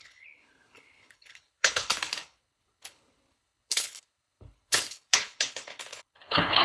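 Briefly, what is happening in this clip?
LEGO blowback pistol mechanism cycling in full auto: rapid plastic clicking in bursts.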